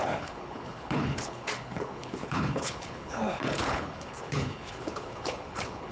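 A basketball bouncing on a concrete driveway and banging off the hoop during dunk attempts. About a dozen sharp, irregularly spaced knocks and thuds.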